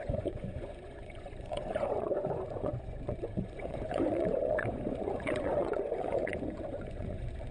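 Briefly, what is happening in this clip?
Water rushing and gurgling past a submerged camera housing, heard muffled through the housing, swelling and falling irregularly with brief splashy surges.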